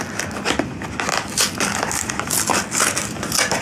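Sealed cardboard card-deck box being pulled and torn open by hand: irregular crinkling, scraping and tearing of the glued flaps, with a sharper snap about three and a half seconds in.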